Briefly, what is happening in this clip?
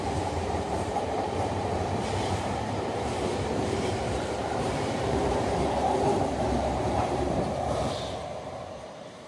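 Electric train accelerating.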